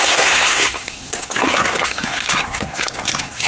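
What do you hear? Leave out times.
Hands washing a peeled green papaya and vegetables in a metal basin of water.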